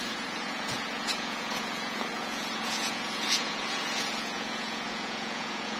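Steady mechanical hum with a constant low tone, with a few faint clicks from the packaging being handled.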